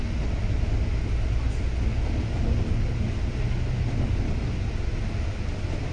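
Volvo B9TL double-decker bus running along the road, a steady low rumble of engine and road noise.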